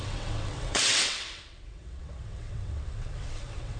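A 4.5 mm CBC B19 S break-barrel air rifle, fitted with a 45 kg gas ram, fired once about a second in: a single sharp crack that dies away over about half a second. The shooter takes this shot to have probably dieseled.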